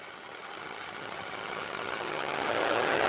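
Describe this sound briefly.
Czech Railways electric locomotive hauling a passenger train past at speed.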